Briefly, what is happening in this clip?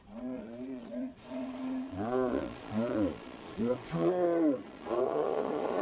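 Boys laughing hard, with rising and falling whoops and hoots.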